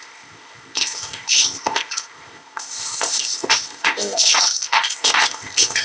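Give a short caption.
Dry whole spices (coriander seeds, cloves, cinnamon, cashews and peppercorns) poured from a bowl into an empty dry metal kadai, rattling and pattering on the pan in many short bursts.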